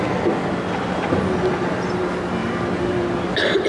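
Steady murmur of a large congregation in a reverberant church during a silent pause, with a low steady hum underneath. A few short coughs come near the end.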